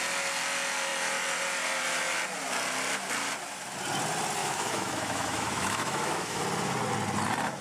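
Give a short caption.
Lifted square-body pickup truck's engine revving hard as it churns through a mud hole, its pitch rising and falling.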